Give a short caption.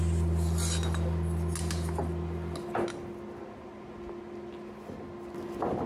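Carpenter's pencil scratching lines on a wooden board, with a metal ruler scraping and clicking against the wood in a few sharp taps.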